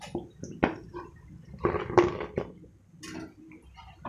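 Chicken pieces deep-frying in hot oil, crackling and popping, while a wire spider skimmer clinks against the pan as the fried pieces are lifted out and tipped onto a plate. The loudest clatter comes about one and a half seconds in.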